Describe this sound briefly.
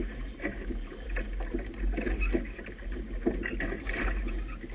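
Wind buffeting the microphone with choppy water slapping against a moving boat's hull in a strong breeze, a steady rumbling, splashing noise.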